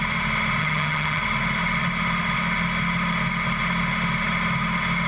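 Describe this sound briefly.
Harley-Davidson Heritage Softail's V-twin engine running steadily at road speed, mixed with wind and road noise.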